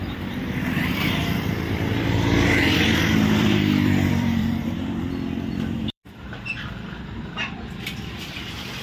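An engine running, getting louder to a peak around three to four seconds and then easing off. A sudden break about six seconds in leaves a quieter background with a few faint clicks.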